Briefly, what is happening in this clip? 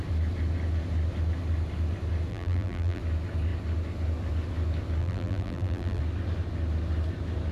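Steady low rumble of a boat engine running, constant in level throughout.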